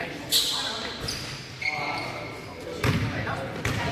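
A basketball being dribbled on a wooden gym floor: several irregular bounces that echo around the large hall, with players' voices calling out.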